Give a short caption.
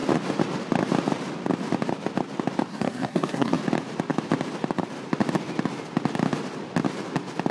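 Fireworks display.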